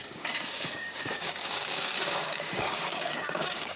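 Charcoal and embers in a small brick wood-fired oven being raked and stirred with a wooden-handled tool: a run of crunching scrapes and small crackling clicks.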